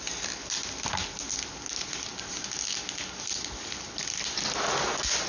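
Crinkling and rustling of handled plastic glitter packets, with scattered small clicks and a sharper knock about five seconds in.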